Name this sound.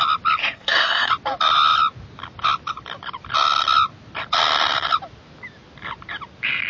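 kingfisher nestling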